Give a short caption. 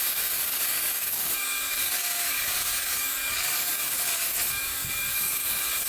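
Belt grinder running steadily while the cleaver's wooden handle is pressed against the moving belt on the flat platen, sanding it in repeated passes. The sanding hiss breaks off briefly several times as the handle is lifted and repositioned.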